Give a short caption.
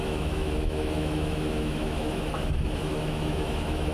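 Steady hum of a running machine, even in pitch throughout.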